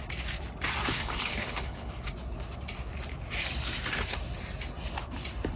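Paper pages of an A5 planner being turned and smoothed flat by hand: faint rustling and rubbing, with longer rustles about half a second in and again around three and a half seconds in.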